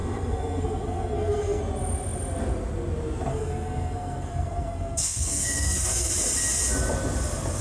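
Toei Asakusa Line 5300 series subway train running: a steady low rumble of wheels on rail with a faint motor whine that slowly falls in pitch. About five seconds in, a loud hiss starts suddenly and lasts nearly three seconds before dropping away.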